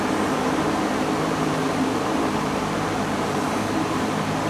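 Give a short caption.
Steady rush of air and low hum from a large electric fan running.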